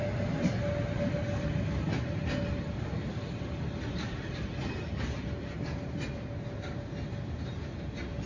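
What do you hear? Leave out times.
Freight train passing on the rails.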